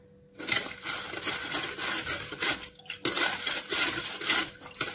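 Metal spatula stirring and scraping against the bottom and sides of an aluminium saucepan of milky pudding mixture, a fast continuous rasping scrape. It starts under a second in and breaks off briefly about three seconds in.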